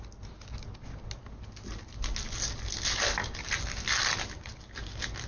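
Foil wrapper of a 2023 Topps Chrome baseball card pack being torn open and crinkled by hand, loudest from about one and a half to four seconds in.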